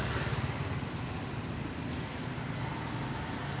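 An engine idling with a steady low rumble. A man starts speaking just before the end.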